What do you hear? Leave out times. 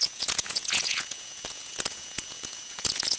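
Irregular clicks, clinks and rattles of an old ceiling fan being taken apart by hand with a screwdriver: screws, blades and blade brackets coming off and the metal fan housing being handled.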